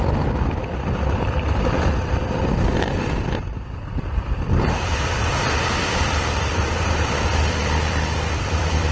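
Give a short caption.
Light aircraft's propeller engine droning steadily, under a rush of wind on the microphone.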